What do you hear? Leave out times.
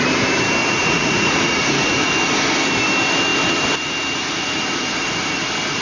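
Electric food processor blending black bean brownie batter: a short pulse.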